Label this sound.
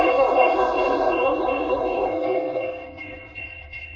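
train horn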